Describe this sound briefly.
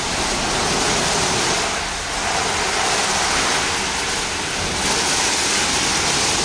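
Tammermatic T700 rollover car wash in its brush wash stage: rotating wash brushes swishing over the car amid spraying water, a dense steady wash of noise.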